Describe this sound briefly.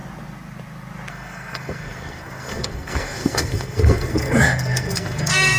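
Caterpillar C15 diesel engine heard from inside the truck cab as a steady low hum that grows louder.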